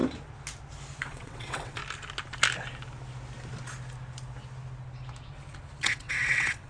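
Scattered light clicks and knocks of hands handling laptop parts and screws. Near the end a powered screwdriver runs in two short bursts, removing screws from the laptop's internals.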